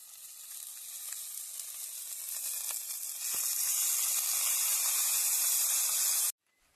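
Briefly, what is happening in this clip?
Coconut milk poured over fried fish in a hot, banana-leaf-lined clay pot, sizzling.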